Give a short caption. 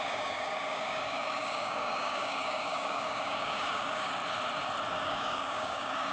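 Turbine-powered scale Bell 429 GlobalRanger R/C helicopter in flight: a steady turbine whine over the noise of the turning rotors.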